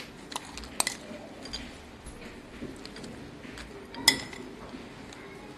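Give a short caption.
Steel spoon clinking and scraping against a glass bowl while scooping nachos bhel.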